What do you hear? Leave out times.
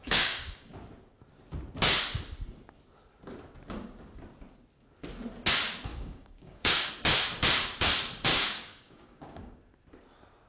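Wooden practice swords clacking together in sparring.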